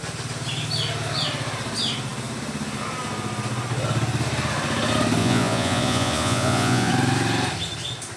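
An engine running close by, growing louder around the middle and dying away near the end. A few bird chirps come in the first couple of seconds.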